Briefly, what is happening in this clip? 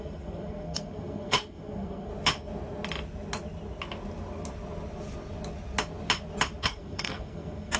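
Hand hammer striking red-hot round steel on a steel anvil block. A few single blows come first.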